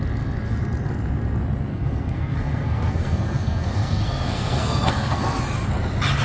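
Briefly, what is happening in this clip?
Team Associated Reflex 14T RC car running flat out on asphalt.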